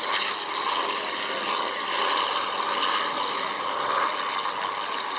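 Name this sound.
aircraft engine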